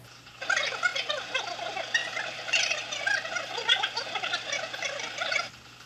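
A rapid, chattering run of short animal-like chirps and calls, many overlapping, starting about half a second in and cutting off suddenly about five and a half seconds in.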